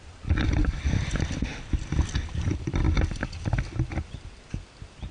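Mountain bike rattling and clattering over a rough dirt trail, a dense run of irregular knocks from frame, chain and tyres over a low rumble, starting about half a second in.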